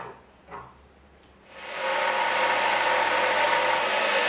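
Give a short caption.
A few clicks as a 125 mm cut-off disc is fitted onto an angle grinder.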